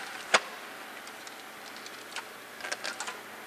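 Sharp clicks and light rattles from hands working wiring under a vehicle: a few clicks near the start, one sharp click about half a second in, and a quick run of small ticks a little past two and a half seconds in.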